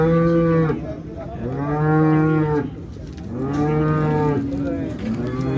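A cow mooing four times in quick succession. Each moo lasts about a second, with short gaps between them, and the last one runs on past the end.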